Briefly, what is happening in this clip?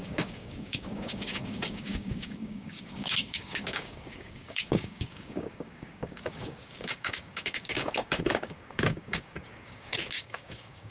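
Hand tools and metal fasteners clicking and clinking at irregular intervals as screws, hoses and connectors are worked off a diesel engine's EGR valve.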